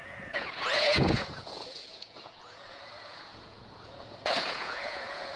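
Traxxas Slash 4x4 electric RC truck driving past close to the ground: its motor whine and tyre noise swell loudly about half a second in and then fade. A second sudden burst of the same motor and tyre noise starts about four seconds in and dies away slowly.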